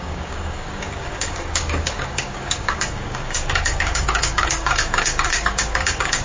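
A spoon stirring a drink in a glass tumbler, clinking against the glass in quick, irregular clicks. The clicks begin about a second in and grow faster and denser.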